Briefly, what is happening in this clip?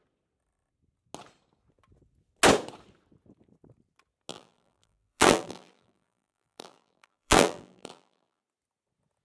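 Zenith Z43P, an HK93-pattern semi-automatic in .223, firing Silver Bear ammunition one shot at a time.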